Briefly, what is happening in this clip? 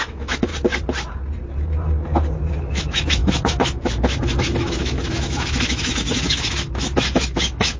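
Sticky lint roller rolled back and forth over a cloth garment, making a dense crackling in runs of strokes with a few short pauses.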